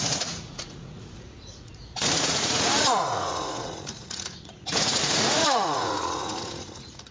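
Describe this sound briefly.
Pneumatic impact wrench hammering on a truck's wheel nuts in five short bursts, each dying away in a falling whine as the wrench spins down. The nuts are being loosened to take off the punctured wheel.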